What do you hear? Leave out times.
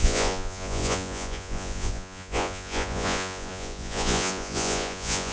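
A large white sheet being pulled and dragged over chairs and a broken floor, rustling and crackling in a run of irregular swishes.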